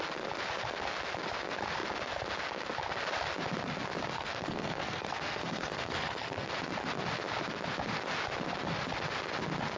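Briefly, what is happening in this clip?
Aerial fireworks.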